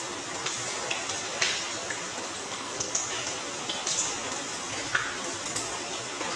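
Steady rain falling, an even hiss, with a few sharp ticks of drops landing close by.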